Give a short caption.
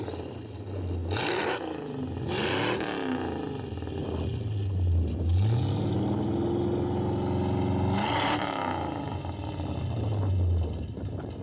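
1973 Cadillac Eldorado's 8.2-litre (500 cu in) V8 running through its twin exhaust pipes, revved repeatedly: about six throttle blips, the engine note rising and falling with each.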